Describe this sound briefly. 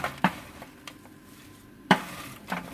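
Chopsticks clicking and tapping against a metal pan and a plate while dry shredded vegetarian meat floss is scooped and moved, in scattered light taps.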